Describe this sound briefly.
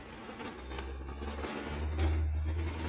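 Engine of a van or small truck heard from inside the cab while driving, its note rising and falling with the throttle.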